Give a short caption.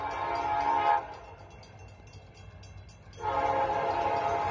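Union Pacific diesel locomotive's multi-chime horn sounding two long blasts, one short and one long: the standard grade-crossing signal. The last blast is the loudest, and the low rumble of the train gets louder after the horn stops.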